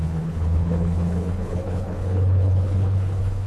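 A low, steady rumble that swells a little past the middle and then eases off.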